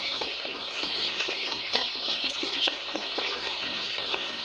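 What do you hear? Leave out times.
A flock of young chickens cheeping and peeping nonstop, a dense high-pitched chorus of many birds at once.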